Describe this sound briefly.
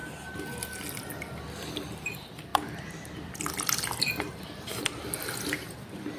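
Nitric acid solution dripping through filter paper into a bucket below.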